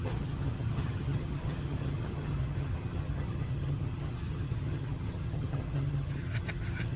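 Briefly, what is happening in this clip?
Norfolk Southern autorack freight cars rolling slowly past: a steady low rumble of steel wheels on rail.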